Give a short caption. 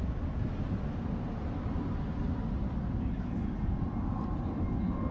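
Street traffic.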